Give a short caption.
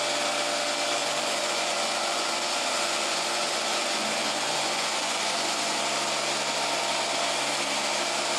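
Hand-held electric floor edger sanding hardwood flooring along the baseboard: a loud, steady motor with a rough sanding hiss.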